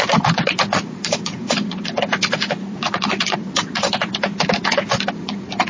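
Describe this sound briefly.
Typing on a computer keyboard: fast runs of keystrokes in bursts with short pauses while a line of text is entered. A faint steady low hum runs underneath.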